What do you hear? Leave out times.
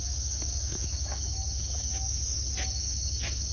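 Insects chirring in one steady, high-pitched drone, with a steady low hum underneath and a few faint scattered clicks.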